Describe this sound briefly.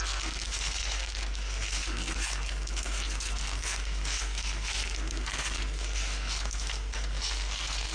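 Thin disposable plastic gloves crinkling and rustling in quick, irregular crackles as gloved hands knead marshmallow fondant dusted with powdered sugar.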